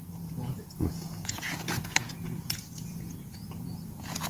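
A person chewing a spoonful of rice pudding, with small wet mouth clicks and a soft knock about half a second in, over a faint steady low hum.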